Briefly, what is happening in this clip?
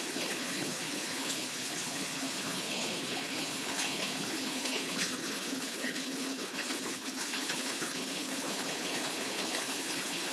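Freight cars of a CSX mixed freight rolling steadily past: a continuous rumble of steel wheels on rail, with clicking as the wheels cross rail joints.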